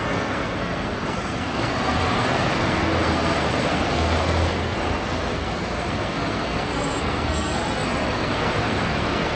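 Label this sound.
truck engine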